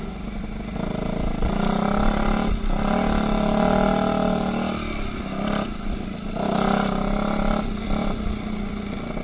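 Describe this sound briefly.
Enduro motorcycle engine revving up and falling back again and again as it rides off-road, with knocks and clatter from the bike over rough ground.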